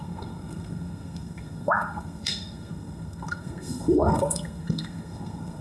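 A few short, separate handling sounds as something is set down and moved on a wooden floor: a quick squeak rising in pitch, a sharp click, then the loudest, a thud with a squeak, about three and a half seconds in, and a last click.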